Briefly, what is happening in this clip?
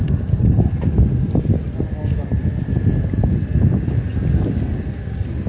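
Wind buffeting the microphone in an uneven low rumble, with indistinct voices of people close by.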